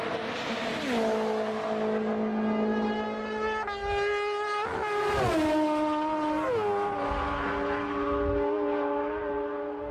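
Racing engines passing at high speed on a closed road. Each engine note drops in pitch as the vehicle goes by, three times.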